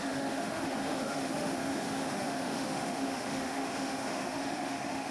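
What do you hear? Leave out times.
Tractor-drawn New Holland haybine mower-conditioner running while cutting hay: a loud, steady mechanical drone with a constant hum.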